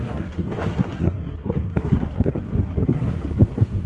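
Paper and plastic shopping bags rustling and crinkling as they are rummaged through, with a plastic bag pulled out and crumpled in the hands; a dense run of irregular crackles.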